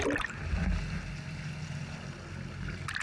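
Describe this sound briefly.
Water rushing and gurgling around an underwater camera, with many small clicks and splashes.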